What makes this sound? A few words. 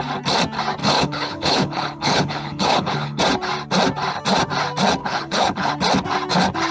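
hand saw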